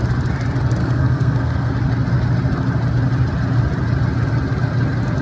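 Homemade magnet-coupled flywheel machine, driven by a small 12-volt electric motor, running at steady speed with a constant low hum and whir.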